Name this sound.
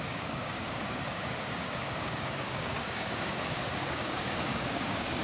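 flowing water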